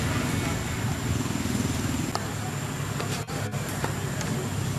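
Steady low motor hum under a background hiss, with a brief dropout about three and a half seconds in.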